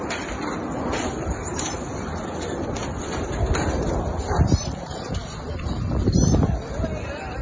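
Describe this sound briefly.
Outdoor noise with uneven rumble from wind and footsteps on a cable suspension bridge, swelling a few times. Birds chirp briefly now and then.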